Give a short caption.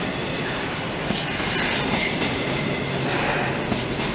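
Container wagons of a freight train rolling past close by, their wheels clattering steadily over the rail joints, with a few brief squeals.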